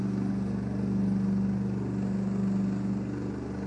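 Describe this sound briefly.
Rescue helicopter running: a steady, loud drone of rotor and turbine with a constant low pitch that wavers only slightly in level.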